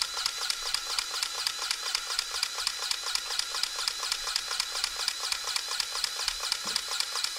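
Kubota excavator's diesel engine running steadily, a fast, even mechanical clatter.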